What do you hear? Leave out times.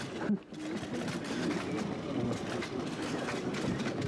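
Several people talking at once, a continuous murmur of voices, with many quick irregular clicks running throughout.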